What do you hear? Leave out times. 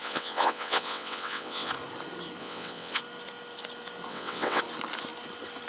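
Irregular sharp clicks and taps of hands working a leather baseball glove while relacing it with a metal lacing needle and leather lace, over a faint steady hum.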